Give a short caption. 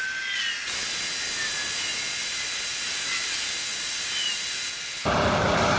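Steady high-pitched hiss, with a few faint short chirps and whistles over it and the low sounds cut away.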